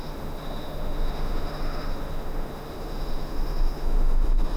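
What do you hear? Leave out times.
Insects calling in repeated short trains of rapid high chirps, two callers at slightly different pitches taking turns, over a steady low rumble.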